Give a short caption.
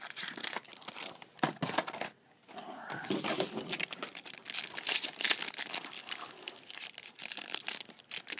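Plastic wrapping of a trading-card pack crinkling and tearing as it is opened and handled, in irregular crackles.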